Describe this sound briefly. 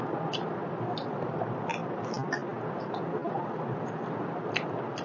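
Close-miked eating of mutton trotters by hand: chewing and biting with scattered wet mouth clicks and smacks, over a steady hiss.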